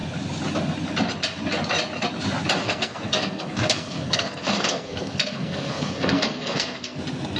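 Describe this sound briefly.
SANY hydraulic excavator's diesel engine running under load while its bucket chops again and again into felled oil palm trunks, with crunching and cracking of the wood throughout.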